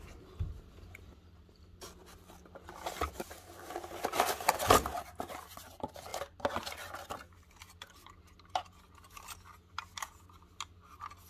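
Handling noise from a zone valve actuator and its cardboard box: scattered clicks and clatter, with a denser stretch of rustling and knocking in the middle, over a steady low hum.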